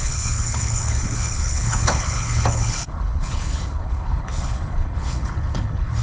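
Refrigerant hissing as a mini-split outdoor unit's service valves are opened to release its charge into the evacuated line set, over a steady low hum; the hiss cuts off suddenly about two and a half seconds in, after a few light metallic clicks from the valves.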